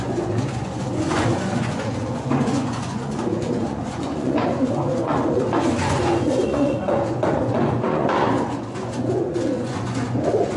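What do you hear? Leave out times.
A loft full of domestic pigeons cooing continuously, the sound close and boxy in a small enclosed room.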